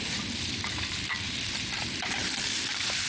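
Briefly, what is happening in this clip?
Oiled vegetables sizzling in two army mess tins set on hot coals, with a few sharp clicks of a utensil against the tins as they are stirred.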